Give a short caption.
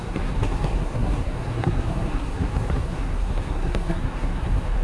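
Yamaha MT-07's 689 cc parallel-twin engine running under way, its note rising and falling with the throttle, over a steady rush of wind noise.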